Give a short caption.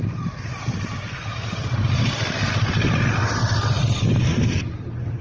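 Wind buffeting the microphone outdoors: an uneven low rumble.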